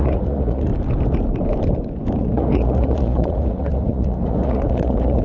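Mountain bike descending a wet trail: wind rushing over the microphone, tyres on wet ground and the bike rattling, with frequent sharp clicks and knocks.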